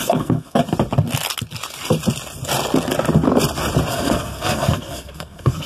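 Plastic bags crinkling and rustling as products are picked up and cleared off a table, with sharp knocks and clicks of items being handled.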